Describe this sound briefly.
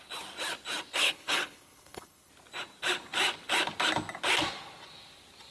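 Metal clanks, scrapes and clicks from a stainless steel stovepipe chimney being fitted and fastened together. The sounds come in irregular bursts, some of them quick runs of sharp clicks, with quiet gaps between.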